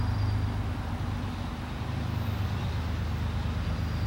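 Steady low drone of a distant diesel freight locomotive approaching along the track.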